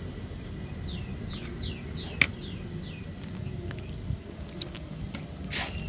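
A run of six short, high chirps, each falling in pitch, about two a second, from a small animal, with a single sharp click in the middle of the run. Near the end, brief rustling as the crushed-biscuit mixture is worked by hand in a plastic bowl.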